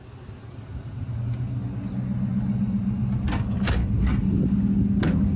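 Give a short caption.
Metal compartment doors and latches on a truck's utility body clacking as they are worked.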